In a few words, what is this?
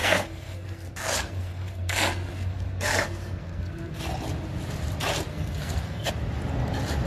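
shovel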